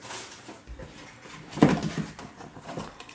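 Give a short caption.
Unboxing a trading-card box packed in a metal tin: plastic wrap crinkles.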